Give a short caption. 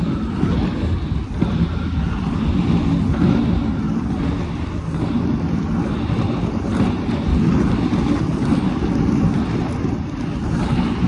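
Inline skate wheels rolling steadily over asphalt, with wind buffeting the phone's microphone.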